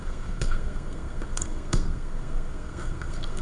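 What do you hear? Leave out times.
About half a dozen sharp computer mouse clicks at irregular intervals, made while adjusting effect settings on screen, over faint room tone.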